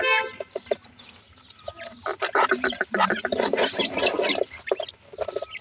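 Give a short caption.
Black francolins clucking and calling in short notes while feeding, with scattered sharp taps of beaks pecking food from a hand.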